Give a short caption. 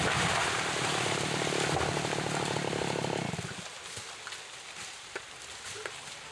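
Chainsaw running at full throttle in the back cut of a red oak.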